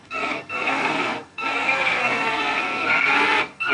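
Cordless drill driving screws into a fibreboard bookcase back panel. The motor whines in several stop-start bursts, with brief pauses about a third of a second in, near half a second, around a second and a half, and close to the end. Its pitch wavers as the screw bites.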